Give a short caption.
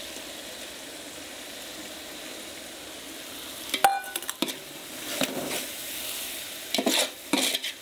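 Tomato, green chilli and coriander masala sizzling in a large metal pot.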